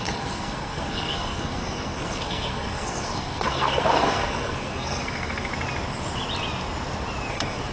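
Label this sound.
fish splash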